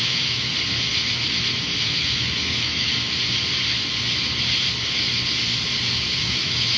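Steady night-time outdoor ambience: an even high hiss over a low steady hum.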